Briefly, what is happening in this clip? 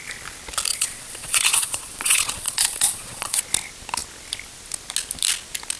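Cooked king crab shell being cracked and picked apart by hand.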